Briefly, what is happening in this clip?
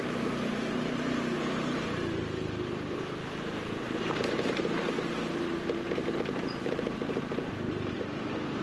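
Motorcycle engine running while riding along, its pitch rising and falling with the throttle over a continuous haze of road noise.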